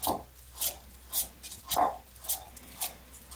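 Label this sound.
wood lathe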